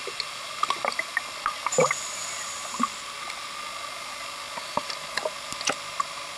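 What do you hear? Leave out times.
Water sloshing, gurgling and splashing against an underwater camera housing at the surface, in irregular sudden splashes, over a faint steady hum.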